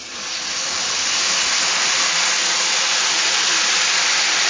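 Red curry sauce poured into a stir-fry pan on medium-high heat, hissing and sizzling as it hits the hot metal and boils off in steam. The hiss builds over the first second or so, then holds steady and loud.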